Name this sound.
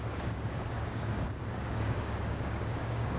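barge engine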